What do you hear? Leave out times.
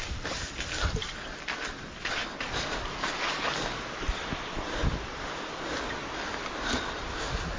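Footsteps on a gravelly dirt and rock trail, coming unevenly while walking uphill, picked up close by a chest-mounted camera.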